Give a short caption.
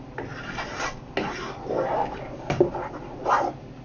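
A spoon stirring thick tomato sauce in a saucepan: repeated scraping, swishing strokes against the pot, with a couple of light knocks.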